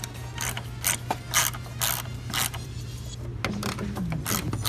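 Hand ratchet clicking in short, uneven runs, roughly two clicks a second, as it backs out T30 Torx screws from the bumper support, over a steady low hum.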